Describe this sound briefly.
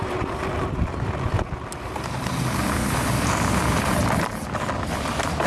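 Wind buffeting the microphone of a handlebar-mounted camera on a moving bicycle, with road noise and frequent small knocks and rattles.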